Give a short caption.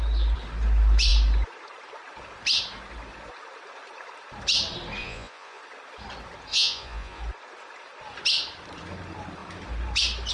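Female azulão (ultramarine grosbeak) calling over and over.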